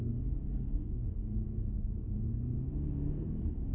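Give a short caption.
Subaru Impreza STi's turbocharged flat-four engine heard from inside the cabin, revving up and dropping back again and again as the car is driven hard on an ice track.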